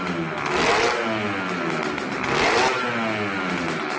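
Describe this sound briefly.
Puch Maxi moped's two-stroke Z50 engine, tuned with a 72cc Airsal cylinder, a Dellorto UA19S carburettor and a Proma CC expansion-chamber exhaust. It idles.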